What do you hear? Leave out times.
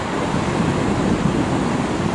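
Surf breaking on a sandy beach, heard as a steady wash of noise, with wind buffeting the microphone.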